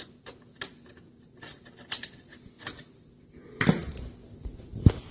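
Small metallic clicks and taps of a screw being handled and lined up by hand in the sheet-metal chassis of a computer case. A busier clatter comes about three and a half seconds in, and a single louder knock comes near the end.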